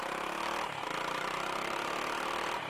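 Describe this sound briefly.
Honda CBX 250 Twister motorcycle's single-cylinder engine running.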